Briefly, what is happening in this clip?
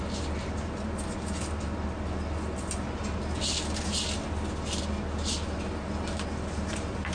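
Young ornate uromastyx lizards feeding on lettuce and seed mix: scattered soft crunches and rustles.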